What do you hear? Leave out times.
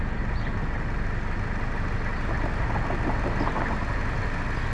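Car on the move: steady tyre and road rumble that eases a little as it slows.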